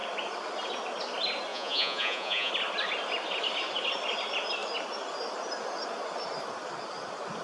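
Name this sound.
chirping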